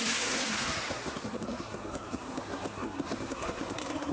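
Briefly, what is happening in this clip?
Husqvarna TE250 two-stroke dirt bike engine revving up and down with the throttle while riding rocky single track.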